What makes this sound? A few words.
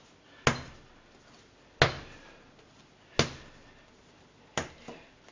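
dough slapping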